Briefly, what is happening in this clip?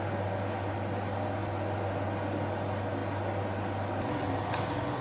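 Electric bowl dough mixer running steadily with a low hum as it kneads sangak dough.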